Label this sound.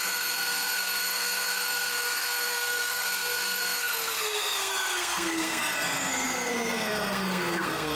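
router spindle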